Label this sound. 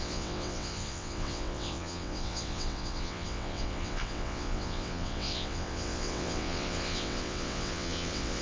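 bumblebee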